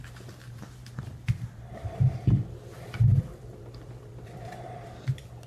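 A toddler handling, biting and chewing a piece of soft fruit: scattered soft thumps and wet mouth clicks, the loudest about three seconds in, over a faint steady hum.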